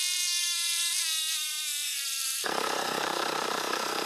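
Cordless air compressor's electric motor running under load with its air outlet plugged, sped up. Its pitch sinks slowly as the battery pack's voltage sags under the load test. About two and a half seconds in, an abrupt jump in the footage changes it to a denser, steadier motor run.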